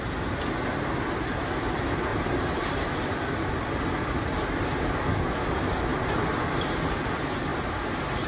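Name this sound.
wind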